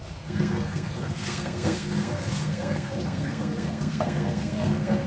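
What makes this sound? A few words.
water splashing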